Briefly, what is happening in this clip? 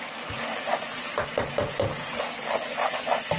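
Spicy sauce sizzling and bubbling in a wok over the flame.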